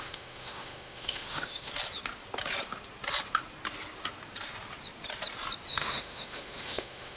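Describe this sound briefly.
Small birds chirping in many quick, short high calls.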